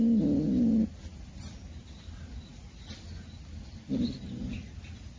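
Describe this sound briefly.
Domestic tabby cat growling low over a caught mouse.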